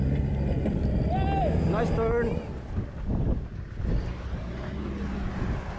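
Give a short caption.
A small Suzuki Jimny 4x4's engine revving up and down repeatedly as it climbs and crawls over dirt mounds, with people's voices in the background.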